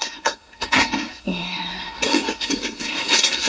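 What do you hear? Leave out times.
Plastic top of a CaviWipes disinfectant-wipe canister being worked open.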